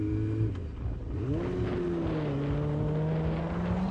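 Sport bike's engine running at road speed. Its pitch drops sharply about one and a half seconds in, then holds and climbs slowly toward the end.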